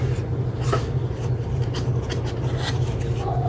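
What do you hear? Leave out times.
Gloved hands handling a cardboard gift box on a glass tabletop: soft rubbing and sliding with a few light knocks.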